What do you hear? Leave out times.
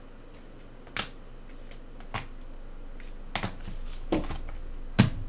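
Hard plastic card holders clicking and tapping against each other as a stack of cased trading cards is flipped through by hand: a dozen or so sharp, irregular clicks.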